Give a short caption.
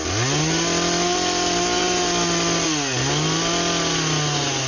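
Gas chainsaw at full throttle cutting into a large wooden log, the engine note dipping briefly now and then under load.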